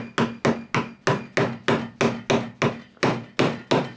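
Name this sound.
hammer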